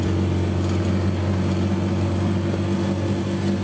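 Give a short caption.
An engine running steadily.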